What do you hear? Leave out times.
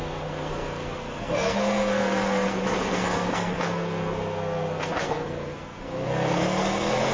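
2012 Mercedes C63 AMG's 6.2-litre naturally aspirated M156 V8, its exhaust fitted with a Milltek secondary cat delete and resonator delete, running under way.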